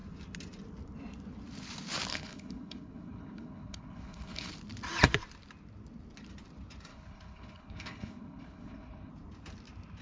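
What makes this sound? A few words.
staple gun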